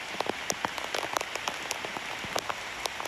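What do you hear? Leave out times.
Heavy rain falling on broad plant leaves: a steady hiss of rain with many sharp individual drop strikes.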